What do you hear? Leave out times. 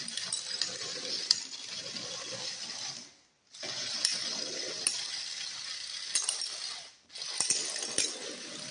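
Motorized Lego Technic sweeper running: its small electric motor and plastic gears whir while the spinning sweeper arm clacks loose Lego beams across a hardwood floor, with many sharp plastic clinks. The sound breaks off briefly several times.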